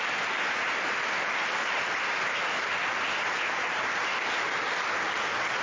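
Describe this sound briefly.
The choir's final chord fades away.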